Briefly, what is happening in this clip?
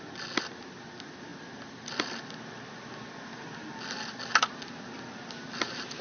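Failing MacBook Pro hard drive clicking and tapping faintly.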